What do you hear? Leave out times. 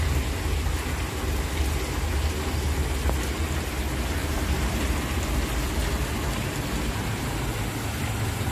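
Meat and julienned carrots frying in hot oil in a large plov kazan: a steady sizzle over a continuous low rumble.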